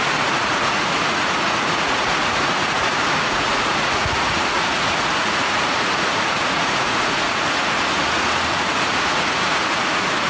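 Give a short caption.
Very heavy tropical downpour pouring onto a railway station's platform roofs and tracks: a steady, loud rush of rain.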